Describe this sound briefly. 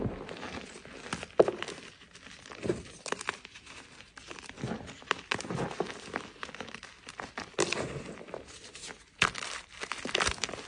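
Hands crushing and squeezing fresh blocks of gym chalk, a continuous run of irregular crunches and crumbling crackles.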